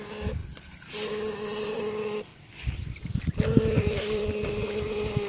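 Homemade 'platina' electric fish shocker run off two car batteries, buzzing with a steady hum that cuts in and out in bursts of one to two seconds as it is switched on and off. Water sloshes and thuds around the probe about three seconds in.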